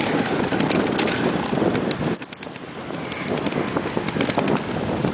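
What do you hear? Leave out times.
Trials motorcycle engine running and being blipped as the bike picks its way over rocks.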